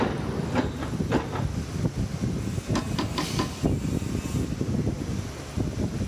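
Sheet-metal bending machine running: a steady motor rumble with irregular metal knocks and clanks as the machine is worked by hand, and a brief burst of clatter about three seconds in.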